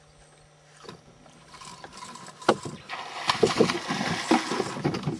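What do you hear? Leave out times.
Black cockatoo calling.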